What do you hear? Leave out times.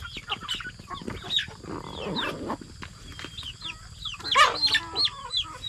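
Chickens clucking and calling.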